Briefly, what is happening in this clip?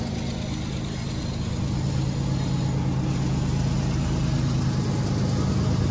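Train running by with a steady heavy low rumble.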